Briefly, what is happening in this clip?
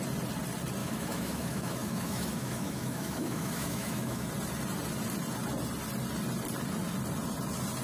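Marinated chicken pieces sizzling on a wire mesh grill over an open gas burner flame, with the burner's steady hiss underneath as the chicken chars.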